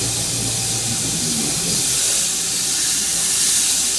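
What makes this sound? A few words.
airbrush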